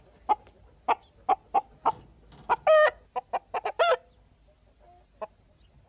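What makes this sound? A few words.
chicken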